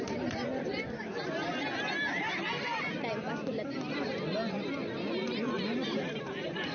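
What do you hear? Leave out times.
Crowd of spectators chattering: many overlapping voices at once.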